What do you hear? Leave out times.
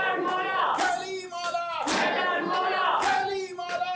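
A group of men chanting a mourning chant loudly in unison.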